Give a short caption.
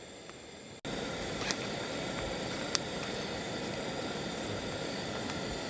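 Pot of stew boiling hard on a portable gas stove: a steady, dense bubbling and hissing.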